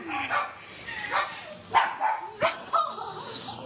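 A dog barking and yipping a few times in short, sharp bursts, over people's voices.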